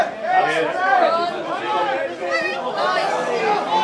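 Several voices talking and calling over one another, indistinct, with no single voice standing out.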